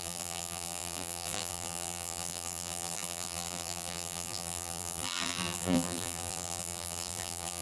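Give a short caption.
Tap water running steadily into a stainless steel sink and splashing across the basin.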